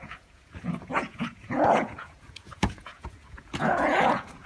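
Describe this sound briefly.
Scottish terrier barking repeatedly in short bursts and clusters, with brief pauses between them.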